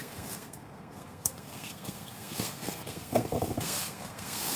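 Folding camp bed-base frames being handled and clipped together: irregular rustling with a sharp click about one and a half seconds in and a louder knock a couple of seconds later.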